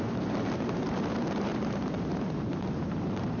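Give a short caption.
Wind rushing over the microphone of a moving 1981 Corvette C3, with the low hum of its V8 engine and the road noise underneath.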